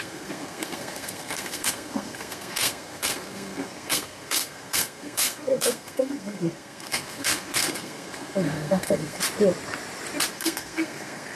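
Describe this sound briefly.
Split bamboo strips clicking and clacking as they are woven into a panel.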